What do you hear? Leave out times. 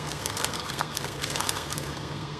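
Soup boiling in a frying pan on a gas burner: a steady hiss and low hum.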